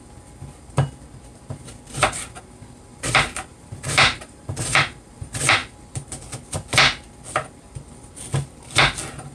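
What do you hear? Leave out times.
Kitchen knife chopping small red onions on a plastic cutting board.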